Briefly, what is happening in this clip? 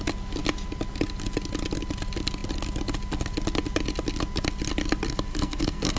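Fingers tapping quickly and irregularly on a hard black handheld object close to the microphone, ASMR-style, over a faint steady electrical tone and hum.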